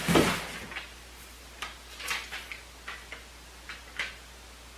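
Cardboard packaging being handled: a brief scrape of cardboard about half a second in, then scattered light clicks and ticks as the box and paper are handled.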